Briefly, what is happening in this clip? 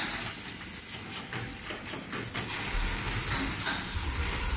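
Automatic double-layer fabric cross-sewing machine running: sewing heads stitching and pneumatic actuators hissing, with irregular mechanical clicks and knocks throughout.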